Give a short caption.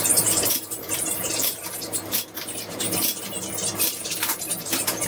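Hand tools scraping and clicking against the Jeep's front suspension as a new shock is fitted, over a faint steady hum.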